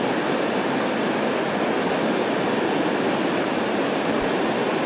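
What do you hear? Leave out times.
Sogi Falls, a wide 12 m waterfall, and its rapids.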